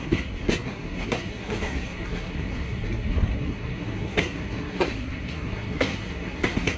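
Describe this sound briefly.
Passenger train running at speed, heard from beside a coach: a steady rumble of wheels on the track, broken by frequent irregular sharp clicks as the wheels cross rail joints.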